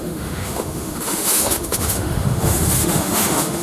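Rustling and brushing of clothing as a wool poncho is pulled into place and adjusted, with a few short scuffs and soft clicks, busiest from about a second in.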